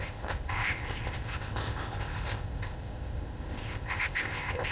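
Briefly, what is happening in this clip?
Sketchbook paper being handled and its pages turned: quiet, scattered rustles and flicks of paper.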